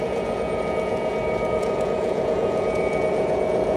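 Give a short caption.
Model diesel locomotive pulling a train of loaded coal hoppers along the track: a steady motor hum and wheel rumble with a few held whining tones.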